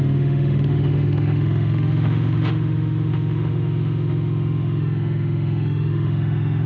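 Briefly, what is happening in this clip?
Cruiser motorcycle engine running steadily at road speed while riding, heard from the saddle as a low, even drone.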